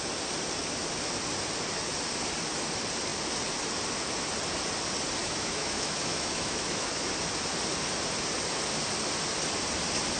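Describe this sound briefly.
Steady rain falling, an even hiss with a few sharp ticks of single drops now and then.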